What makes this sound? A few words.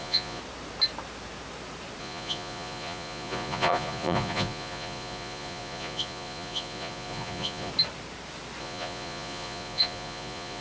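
Geiger counter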